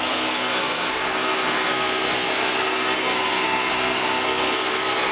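Freshly rebuilt Honda EV6010 generator running steadily on its first run after the rebuild: a constant engine hum with steady tones and no change in speed.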